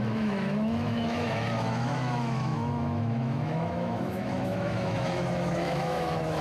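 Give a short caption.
Several stock-car engines racing on a dirt track, overlapping and each rising and falling in pitch as the drivers work the throttle through the turns.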